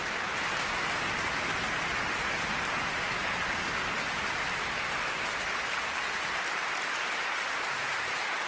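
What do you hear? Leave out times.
Audience applauding in a large concert hall.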